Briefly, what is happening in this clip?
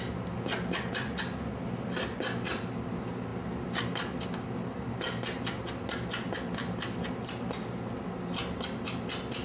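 Edge of a metal spoon scraping the skin off a piece of fresh ginger root.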